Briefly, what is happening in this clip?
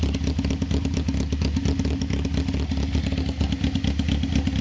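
Honda CBR600 inline-four engine running with its exhaust removed, so it is unmuffled. It starts with a quick series of short throttle blips.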